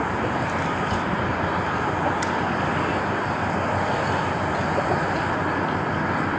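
Steady low rumble and hiss of outdoor background noise, with one faint click about two seconds in.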